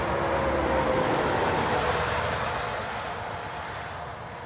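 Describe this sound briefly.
Heavy trucks passing on a highway: engine and tyre noise swells and fades as each one goes by, its pitch sliding down as it passes.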